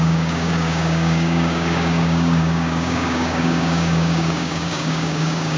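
A steady low motor hum, like an engine running at a constant speed, with a few held tones that shift slightly in pitch.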